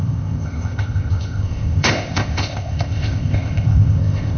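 Small motorcycle engine idling steadily with a low, even pulse. There is one sharp clack of plastic crates about two seconds in, followed by a few lighter knocks.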